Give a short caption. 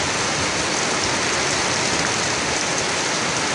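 Steady rain falling on a gravel yard, with scattered sharper drop ticks.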